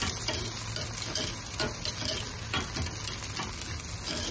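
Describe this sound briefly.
Takoyaki batter sizzling steadily in a multi-well takoyaki plate. Frequent light clicks and scrapes come from a metal pick against the plate as the batter is cut between the wells and the balls are turned.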